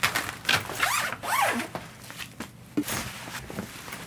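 Zipper on a cajon's carrying case being pulled open in a few quick rasping strokes, followed by handling of the case and a soft bump about three seconds in.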